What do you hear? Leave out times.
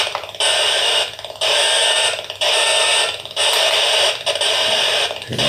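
Homemade spirit box, a hacked FM radio with a scanning module, sweeping across the FM band.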